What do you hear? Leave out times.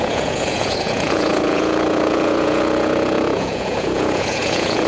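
Racing kart engine at race speed, close to the microphone: its pitch climbs slowly through each straight.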